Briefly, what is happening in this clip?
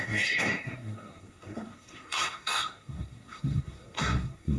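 Metal spatula and pan clattering and clinking as a paratha is turned and the pan handled on a clay wood-fired stove.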